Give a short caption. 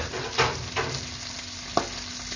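Bacon sizzling in a frying pan on a gas stove, a steady hiss, under sharp clicks and several louder clunks of pans and utensils being handled.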